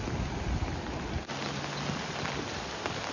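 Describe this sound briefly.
Rushing water of a stream swollen by heavy rain, running fast and white over rocks.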